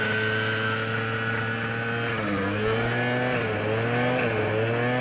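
A Piaggio NRG's small two-stroke scooter engine runs at high revs while it smokes heavily. The revs hold steady, then sag and pick up again about three times in the second half.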